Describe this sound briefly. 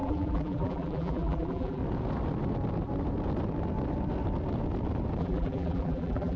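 Porsche 718 Boxster GTS driven hard on a race track, heard from onboard.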